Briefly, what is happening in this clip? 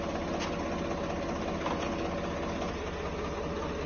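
A few faint clicks and knocks.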